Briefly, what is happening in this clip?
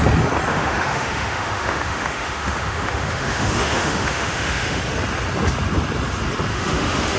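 Steady road and wind noise of riding along a town road in light traffic.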